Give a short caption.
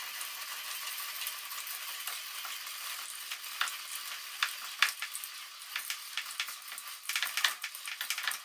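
Veritas twin-screw woodworking vise being cranked open by hand.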